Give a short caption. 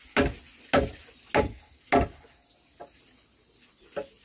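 Hammer blows on wood.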